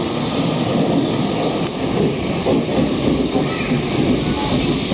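Subway train running through an underground station platform: a steady noise with hiss.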